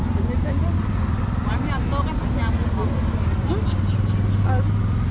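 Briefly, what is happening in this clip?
Steady low hum of vehicle engines in street traffic, under scattered voices of people talking nearby.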